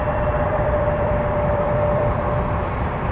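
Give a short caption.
Boeing 767-300's General Electric CF6 turbofans as the airliner climbs away after take-off: a steady, even jet roar.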